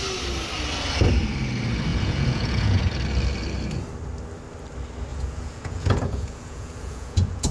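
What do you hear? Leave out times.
Angle grinder with a cut-off disc finishing a cut through the car's sheet-steel floor pan.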